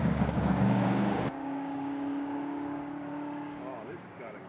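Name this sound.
car engine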